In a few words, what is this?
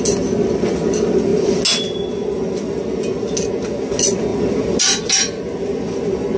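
anvil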